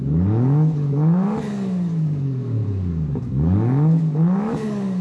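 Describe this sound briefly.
Exhaust of a Toyota Chaser JZX100's 1JZ-GTE turbocharged straight-six on its stock CT15B turbo, free-revved while parked.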